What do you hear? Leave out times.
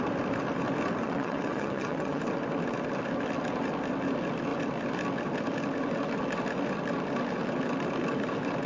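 Steady drone of a Boeing 747-400 freighter's four jet engines: a few steady tones over an even rush, easing off slightly in level.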